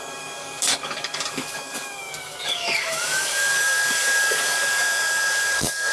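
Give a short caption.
Angle grinder grinding a 12 mm steel bar: a steady high whine over harsh grinding noise.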